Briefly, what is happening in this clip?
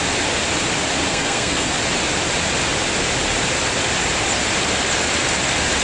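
Steady rain falling, an even hiss with no distinct drops or changes.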